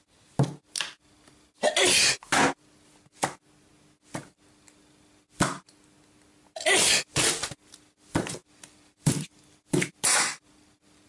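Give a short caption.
Short clicks, taps and squirting sounds of burger assembly on a countertop: condiment squeeze bottles squirting onto a bun and food and bottles being set down.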